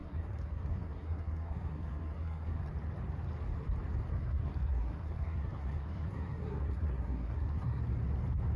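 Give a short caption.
Wind buffeting the phone's microphone.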